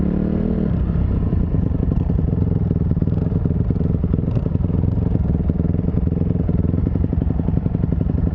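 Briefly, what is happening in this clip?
2005 Honda CRF250R's single-cylinder four-stroke engine pulling away and riding a dirt trail.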